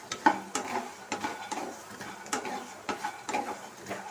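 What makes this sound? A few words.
spatula stirring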